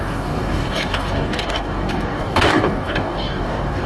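A Citi Bike is pushed into its docking station and locks in with one loud clunk about two and a half seconds in, followed by a few short faint high beeps from the dock. Steady city traffic runs underneath.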